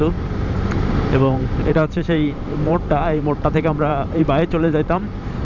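A man talking over the steady low rumble of a moving motorcycle.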